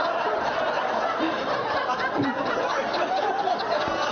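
A large audience laughing together, many voices overlapping in a steady wash of laughter and chatter in a big hall.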